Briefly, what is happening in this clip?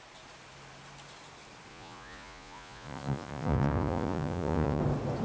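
Rain falling steadily.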